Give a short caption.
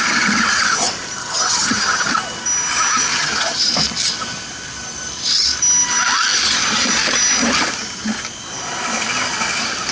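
Scale RC crawler trucks climbing over tree roots: the whine of small electric motors and geared drivetrains, coming and going in irregular spurts as the throttle is worked, with a few sharp clicks.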